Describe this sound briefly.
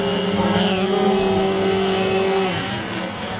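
Small model engine of a radio-control powered paraglider running at steady high revs as it is hand-launched and climbs away.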